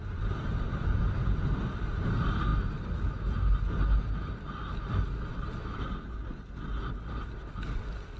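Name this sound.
wind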